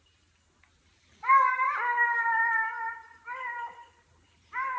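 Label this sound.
hound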